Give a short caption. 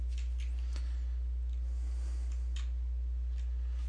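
Scattered computer keyboard keystrokes over a steady low hum.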